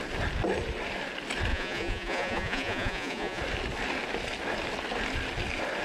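Mountain bike rolling along a forest trail: steady tyre and riding noise with small clicks and rattles, and one sharp knock about half a second in.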